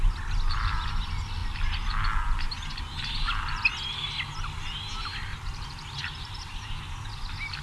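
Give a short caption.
Fledgling bald eagle calling.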